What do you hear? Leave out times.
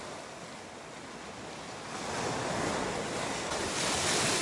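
Small sea waves breaking and washing up over a flat rocky shore.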